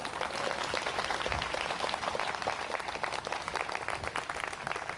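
Audience applauding, many hands clapping densely and steadily.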